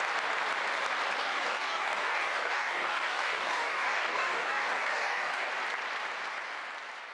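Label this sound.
audience applause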